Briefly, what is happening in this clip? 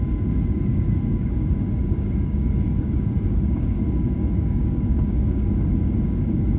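Inside the cabin of a Boeing 737 landing.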